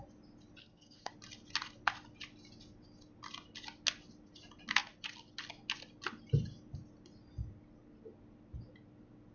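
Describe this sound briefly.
Oracle card deck being shuffled by hand.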